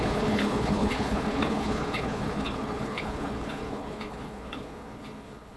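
Steady ticking, about two ticks a second, over a low hum, fading out near the end.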